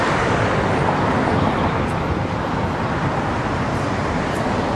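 City street traffic noise: a steady, loud wash of vehicles driving past.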